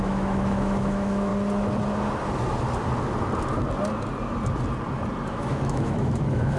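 Mazda RX-8's two-rotor Renesis rotary engine running on track, heard from inside the cabin over road and wind noise. Its steady note holds, then falls away about two seconds in, and strengthens again near the end.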